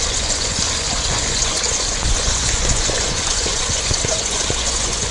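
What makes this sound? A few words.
pond water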